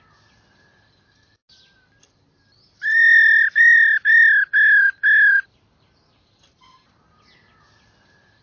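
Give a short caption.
Black-throated laughingthrush calling in five loud bursts, each a quick run of four to six clear, whistled notes that rise and fall.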